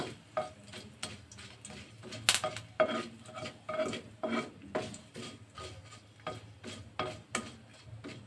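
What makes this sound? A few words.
spatula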